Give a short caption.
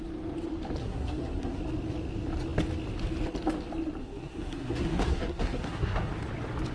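Mountain bike rolling over a dirt singletrack trail: steady tyre rumble and rattling from the bike.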